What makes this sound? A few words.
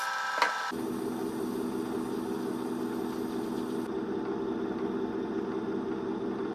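handsaw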